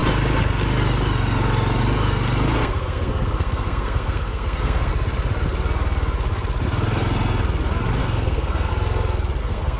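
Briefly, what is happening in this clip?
Honda Trail 125's single-cylinder engine running steadily as the bike is ridden off-road, with a few sharp clicks and clatters.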